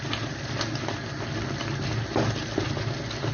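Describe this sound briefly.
Tomato sauce simmering and bubbling in a frying pan while a wooden spoon stirs it.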